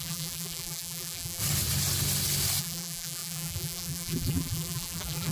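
Tortoises crawling over dry bamboo-leaf litter, with faint crackles through a steady high hiss. A couple of dull low thumps come near the end.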